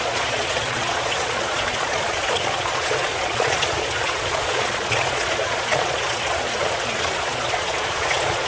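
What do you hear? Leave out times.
Steady, unbroken running-water sound like a babbling stream, serving as the masking bed of a subliminal audio program.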